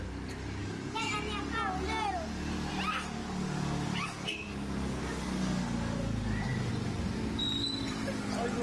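Young children's high-pitched shouts and squeals, a few short calls with no clear words, over a steady low rumble that fades out about six and a half seconds in.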